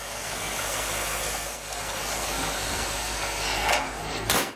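A steady hissing noise, then one loud thud about four and a half seconds in as the hood of a 1957 Cadillac Series 62 is pushed shut.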